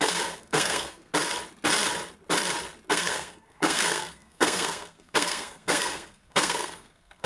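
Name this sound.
blender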